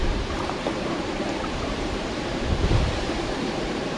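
Steady rush of flowing river water, with low wind buffets on the microphone, strongest about two and a half seconds in.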